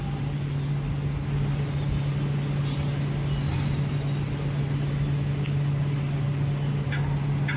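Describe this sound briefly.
An engine running steadily with a low drone.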